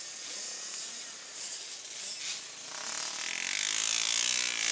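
Engine of a racing three-wheeler ATC running hard, with the pitch wavering as the rider works the throttle. It grows louder about three seconds in as the machine comes closer.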